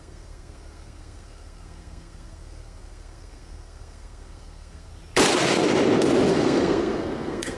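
A single AK-47 rifle shot about five seconds in, its report trailing off in a long echo over about two seconds. A short sharp crack follows near the end.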